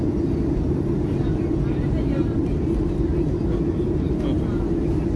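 Steady jet-airliner cabin noise in flight, heard inside the cabin by the wing: an even rush of engine and air noise with a strong low hum. Faint voices come through now and then.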